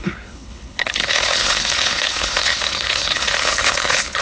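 Postwar American Flyer toy train locomotive's electric motor starting up suddenly about a second in, running free with its wheels off the track. Its armature, freshly greased worm gear and drive gearing make a fast, rattling whir, with a brief dip about four seconds in.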